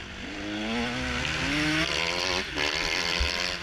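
Motocross bike engine revving under acceleration, heard from the rider's own bike: its pitch climbs, dips sharply a little past halfway as the revs drop, and climbs again. A single low thump comes near the end.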